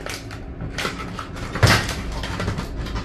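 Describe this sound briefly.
Handling noises at a repair bench: a run of light clicks, rustles and scrapes.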